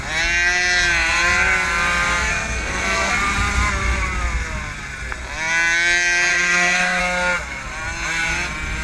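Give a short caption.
Small two-stroke minimoto engine ridden hard around a track. Its high-pitched note climbs steeply on each straight and drops away into the corners, again and again, over wind rumble on the helmet microphone.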